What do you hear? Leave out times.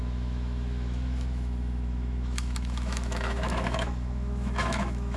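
Mini excavator's diesel engine running steadily under load as its bucket digs a trench, with several short scrapes and clanks from the bucket working the soil and gravel.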